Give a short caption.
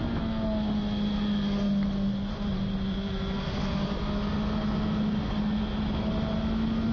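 Suzuki GSX-R 1000 K6 four-cylinder sport bike engine at speed on track.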